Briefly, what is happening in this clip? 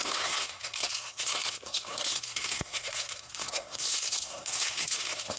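Parchment paper being torn and crinkled while it is pressed into a round metal cake pan, in two long spells of rustling with scattered small paper clicks between.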